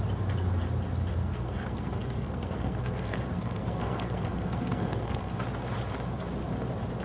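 Hoofbeats of a horse galloping and turning on arena dirt, over a steady low hum.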